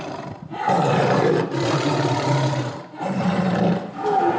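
A tiger roaring in a series of bouts, each about a second long, with short breaks between them.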